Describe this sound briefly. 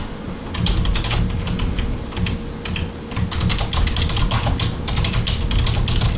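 Computer keyboard typing.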